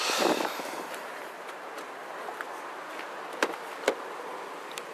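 Rustling handling noise at the start. Then two sharp clicks about half a second apart as the rear side door of a 1998 Ford Expedition is unlatched by its handle and swung open.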